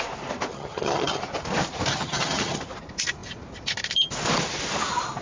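Irregular rustling and crinkling of nylon and plastic with many short cracks, as a person steps in socks across a plastic groundsheet and climbs onto a camp cot with a down sleeping bag; one sharp snap about three and a half seconds in.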